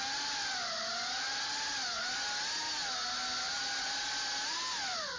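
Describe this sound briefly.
FPV drone's brushless motors and propellers whining loudly, the pitch wavering constantly with the throttle.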